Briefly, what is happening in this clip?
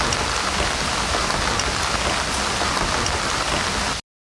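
Steady heavy rain: a dense, even hiss with scattered small drop ticks.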